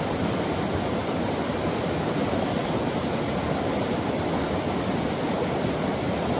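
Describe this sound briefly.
Steady rushing of water, a continuous hiss without breaks or distinct events.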